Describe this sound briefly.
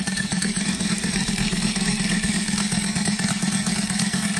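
Saito FA-325 R5 five-cylinder radial model aircraft engine, converted to run on petrol, running steadily under power and turning a wooden propeller.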